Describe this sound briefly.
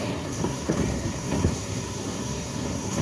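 Western Star rear-loader garbage truck's diesel engine running, swelling as the truck pulls ahead.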